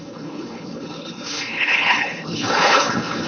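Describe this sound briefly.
A creature's harsh, rasping shrieks from the episode's soundtrack: a captured wight screeching as men pin it down in the snow. There are three rough screeches.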